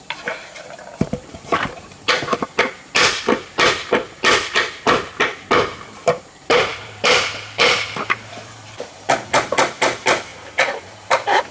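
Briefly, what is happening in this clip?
Hammer driving nails into wooden planks.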